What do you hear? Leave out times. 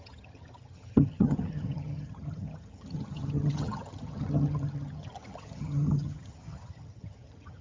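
Canoe being paddled: paddle strokes swishing and splashing in the river water, with several sharp knocks of a paddle against the canoe's hull.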